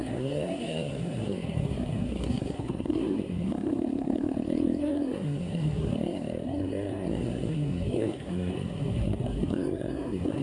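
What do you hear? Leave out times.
KTM 350 four-stroke single-cylinder dirt bike engine revving hard, its pitch climbing and dropping over and over as the rider opens and chops the throttle through the turns.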